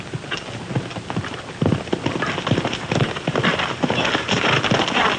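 Horse's hoofbeats on a dirt trail, a quick irregular clatter that grows louder from about one and a half seconds in as the horse comes closer.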